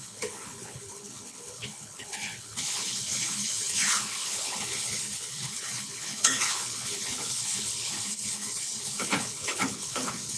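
Thick mango pickle mixture sizzling in a kadai while a steel spatula stirs it, scraping and knocking against the pan. The sizzling comes up about two and a half seconds in, with one sharp knock a little past halfway and a cluster of knocks near the end.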